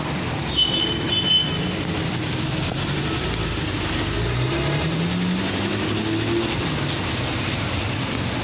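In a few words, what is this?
traffic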